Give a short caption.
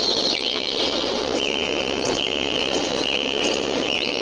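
Birds calling over a steady background hiss.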